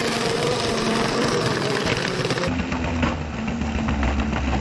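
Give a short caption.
Skateboard wheels rolling over rough street pavement, a continuous gritty rumble, with a few sharp clacks of the board on the ground.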